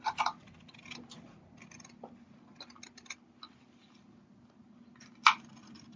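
Scissors snipping through fabric backed with fusible web: a scatter of short, quiet cuts, the sharpest a little past five seconds in.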